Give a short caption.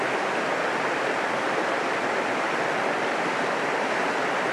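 Steady rush of a rocky stream running over small cascades and riffles.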